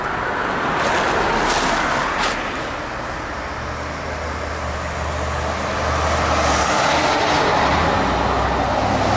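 Cars passing on a street, their tyre and engine noise swelling and fading. The loudest pass comes about six and a half to seven and a half seconds in, with a low engine hum under it, and another swells up near the end.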